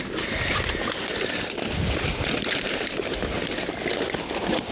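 A keepnet heavy with fish being lifted from the water: scattered splashes, drips and rustles, with gusts of wind rumbling on the microphone.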